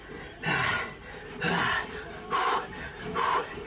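A man breathing hard through the exertion of mountain climbers: four forceful breaths, roughly one every second.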